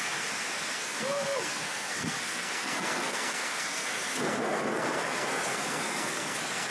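Heavy thunderstorm rain pouring steadily, with a rumble of thunder about four seconds in that is the loudest moment.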